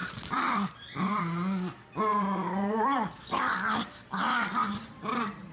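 Small dogs play-growling while wrestling: a string of short rough growls, with two longer drawn-out growling moans in the middle, the second rising in pitch at its end.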